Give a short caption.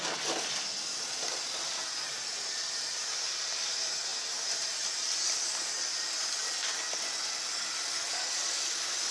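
HO-scale model train running on its track: a steady hiss.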